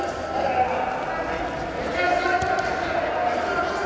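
Voices shouting over the bout, with a few dull thuds of wrestlers' feet and bodies on the wrestling mat as they grapple in a clinch.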